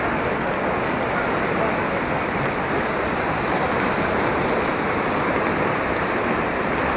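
Muddy floodwater rushing and churning across a flooded field, a steady, unbroken wash of water noise.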